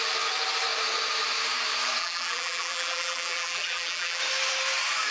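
Power grinder running steadily with its abrasive wheel grinding a steel blade: a continuous grinding hiss over a faint motor hum that shifts slightly in pitch about halfway through.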